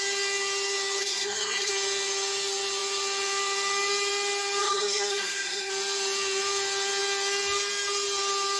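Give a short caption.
Electric plunge router with a 2-inch spoilboard surfacing bit running at a steady high whine, cutting across the face of a solid oak slab as it is pushed along a router sled to flatten it. The sound starts abruptly and holds a steady pitch, wavering only slightly as the cut goes on.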